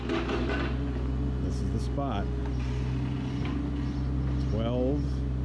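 Steady low hum of a car engine idling, with a person's voice sounding briefly twice, a few seconds apart.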